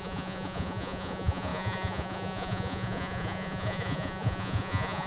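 Steady outdoor background noise, a low rumble with a hiss above it, and a few faint, brief high bird chirps.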